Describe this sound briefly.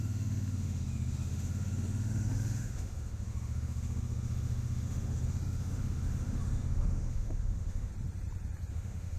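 Motorcycle running along a road, a steady low engine rumble.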